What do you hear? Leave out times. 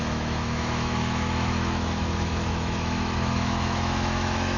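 Ducati 749R's L-twin engine through a Termignoni full exhaust, running steadily.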